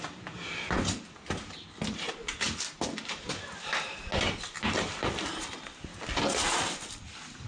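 Irregular clicks, knocks and clatter of metal tools and bolts being picked up and handled, with a short rustle about six and a half seconds in.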